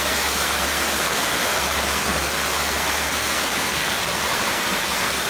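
Shallow mountain stream running over stones: a steady, even rush of water with a low rumble underneath, starting suddenly just after the start.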